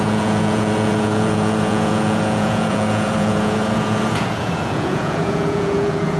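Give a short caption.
CNC oscillating knife cutting machine running steadily while it cuts thick foam, a loud mechanical hum with several held tones.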